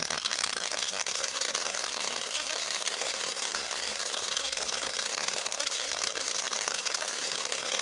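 Sky Bacon 'Star Factor' ground fountain firework in its crackling stage: a loud, dense crackle over the hiss of spraying sparks, which stops abruptly at the end.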